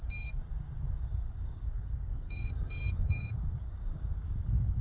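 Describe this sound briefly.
Drone remote controller beeping a low-battery warning.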